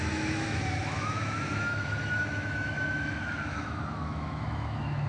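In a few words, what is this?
fire truck siren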